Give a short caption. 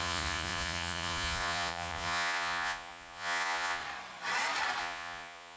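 Porsche 993's air-cooled flat-six, exhaust fitted with Fabspeed 200-cell catalytic converters and RSR silencer boxes, idling steadily.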